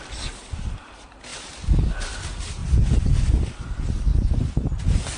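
Irregular low rumbling buffeting on the microphone, with rustling and a couple of sharp clicks as cushions are lifted and handled among plastic rubbish bags in a metal skip.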